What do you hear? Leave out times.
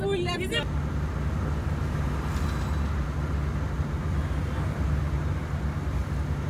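Engine and road noise heard from inside a moving minibus: a steady low rumble.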